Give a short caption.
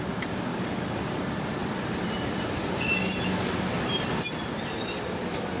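A train moving through the station with a steady rumble.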